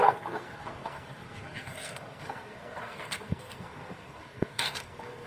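Flat sim bean pods being sliced against the upright blade of a boti: a few short, crisp cutting snips, one at the start, one about three and a half seconds in and one near the end.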